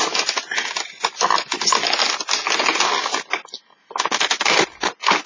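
Fingers picking and tearing at the cardboard door of an advent calendar box, a dense run of scratching, crackling and clicking, which stops briefly a little past the middle before starting again; the door is hard to get open.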